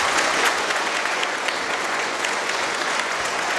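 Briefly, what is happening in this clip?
Audience applauding.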